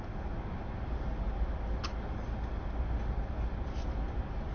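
Steady low rumble and hiss of a car's interior, with one faint click about two seconds in.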